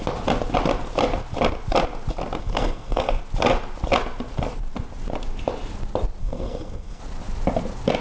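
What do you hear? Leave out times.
Plastic filter housings of a reverse-osmosis water filter being spun by hand onto their threaded head: a quick, uneven run of clicks and scrapes from the plastic threads and hands on the housings.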